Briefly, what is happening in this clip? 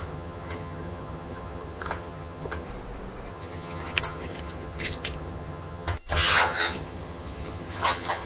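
Small metal clicks and rattles as a nut and bolt are handled and tightened by hand at the joint where the steering rod meets a toddler tricycle's front fork.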